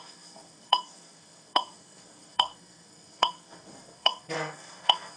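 Metronome clicking steadily, about 72 beats a minute: eight short, bright ticks, evenly spaced. A brief low sound comes in just before four and a half seconds in.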